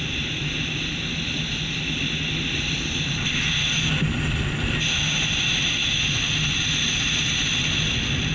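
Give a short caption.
Wind rushing over the camera of a skydiver under an open parachute canopy.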